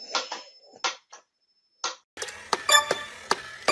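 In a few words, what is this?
metronome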